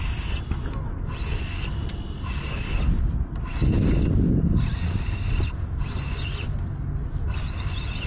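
Spinning reel being cranked to retrieve line, its gears whirring in even pulses about once a second. A brief low rumble about three and a half seconds in.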